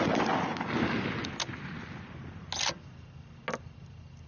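A single rifle shot from a bolt-action Howa 1500 in 6.5 Creedmoor, its report rolling away over about two seconds. It is followed by a few sharp clicks about one and a half, three and nearly four seconds in.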